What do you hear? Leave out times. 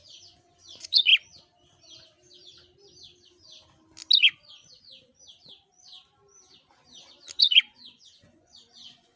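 Prenjak (prinia) singing.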